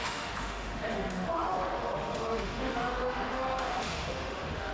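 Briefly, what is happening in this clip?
Table tennis balls being hit back and forth in doubles rallies: a run of sharp clicks as the ball strikes the paddles and bounces on the table, pausing between points.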